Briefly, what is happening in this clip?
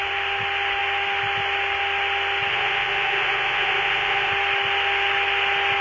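Open radio channel with nobody talking: a steady, even hiss of static carrying a constant hum tone.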